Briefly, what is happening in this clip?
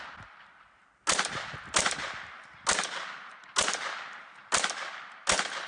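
Ten shots from a compact .22 LR semi-automatic pistol fired at close range.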